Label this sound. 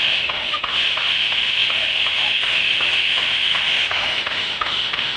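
circular sawmill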